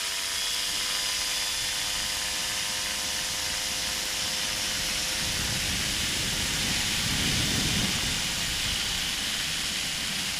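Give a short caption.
Flexwing microlight trike's engine throttling up.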